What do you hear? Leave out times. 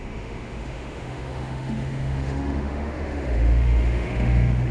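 A motor vehicle on the street approaching and passing close.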